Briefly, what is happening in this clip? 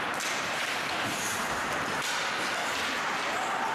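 Ice hockey play at rinkside: a steady wash of rink noise with several thuds of puck, sticks and pads.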